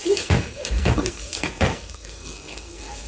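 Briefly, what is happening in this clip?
Metal tongs knocking and clicking against a charcoal grill grate a few times while chicken is turned.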